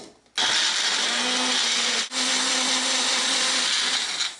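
Bullet-style personal blender pureeing chopped tomatoes, ginger and green chili. A couple of clicks as the cup is set on the base, then the motor runs for about four seconds with a brief break in the middle, and winds down near the end.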